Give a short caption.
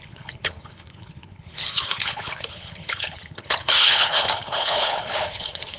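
Muddy water and live catfish tipped from a steel bowl into a steel basin.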